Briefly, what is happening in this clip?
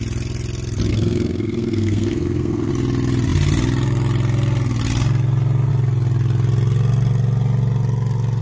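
Homemade skid steer loader's Loncin engine running loud with its muffler torn off, its note stepping up and down as the hydraulics work the bucket. A few short scrapes and clanks come through.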